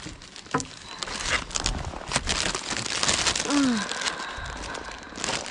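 Footsteps crunching through snow, with irregular crunches and clicks. About four seconds in, a short pitched sound slides down in pitch.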